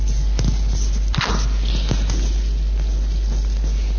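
A clip-on lapel microphone being handled and reattached after it fell off: faint small clicks and one loud knock on the microphone about one and a half seconds in.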